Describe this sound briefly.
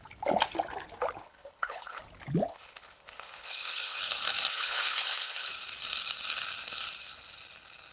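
A whole trout sizzling on the hot grill plate of a Firebox folding wood stove.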